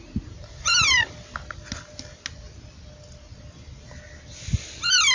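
Parakeet chick calling twice, each call about half a second long and falling in pitch: once a little over half a second in and once near the end. A few faint clicks fall between the calls.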